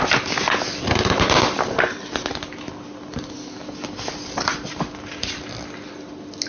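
Glossy magazine pages being handled and turned, rustling and crinkling for the first two seconds, then a few softer paper sounds, over a faint steady hum.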